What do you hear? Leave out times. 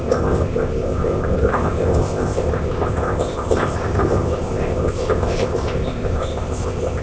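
Bare hands rubbing vegetable shortening into flour in a stainless steel bowl: a faint, continual scratchy rustling of the crumbly mix between the fingers and against the bowl, as the fat is worked into the flour until it turns sandy. A low steady hum runs underneath.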